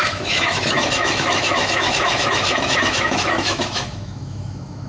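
A metal fork beating cake batter in a glass mixing bowl, with quick, even scraping strokes several times a second. The strokes stop about four seconds in.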